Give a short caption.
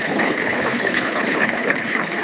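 Pickup truck driving slowly on a dirt road, heard from its bed.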